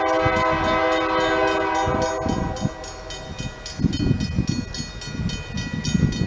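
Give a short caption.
Approaching freight locomotive's multi-chime air horn sounding long, long, short, long: the standard grade-crossing signal.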